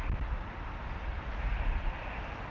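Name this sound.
jet engine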